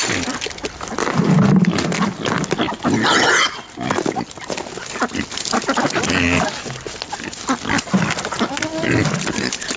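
Kunekune pigs grunting as they crowd in to be fed, with louder calls about one and a half, three and six seconds in. Many short clicks and crunches sound between the calls.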